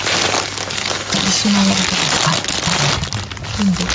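Crinkly fabric of a pet play tunnel rustling and crinkling as an otter moves and pushes through it, loudest around the middle.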